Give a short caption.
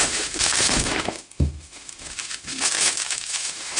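Plastic bubble wrap being peeled off a cardboard box and crumpled by hand: irregular crinkling and crackling.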